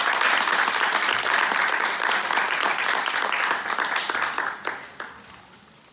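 Audience applause, a dense patter of many hands clapping, that thins to a few last claps about four and a half seconds in and dies away.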